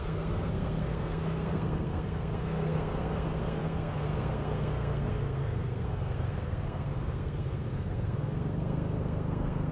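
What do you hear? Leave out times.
Motorcycle engine running steadily at cruising speed with road and wind noise, heard from the moving bike, with other traffic around it.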